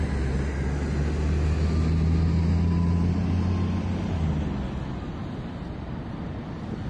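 Street traffic with a heavy vehicle's engine running close by, a low steady hum that fades out about four and a half seconds in and leaves the general noise of traffic.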